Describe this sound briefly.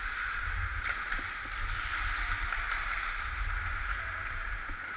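Hockey skate blades scraping and carving on rink ice, a steady swishing with low rumble beneath.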